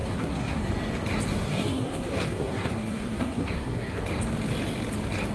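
Siemens ADVIA 1800 chemistry analyzer running, with a steady whir and low hum and irregular sharp clicks and ticks, about two a second, as its reagent probe arms move and step over the reagent trays.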